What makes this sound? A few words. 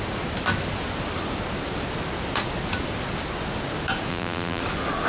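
desoldering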